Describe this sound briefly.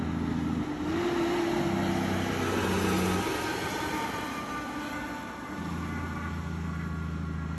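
Freightliner Argosy truck's diesel engine and tyres as it goes past at speed.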